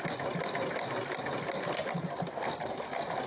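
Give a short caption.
Vintage Frister & Rossmann sewing machine stitching through a folded paper surgical mask. A few slow, separate clicks come first.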